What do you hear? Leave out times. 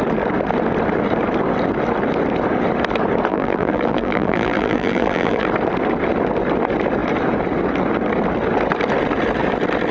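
Steady rushing wind noise on the camera microphone, mixed with the rumble and rattle of mountain-bike tyres rolling fast down a dirt singletrack. There is no engine note.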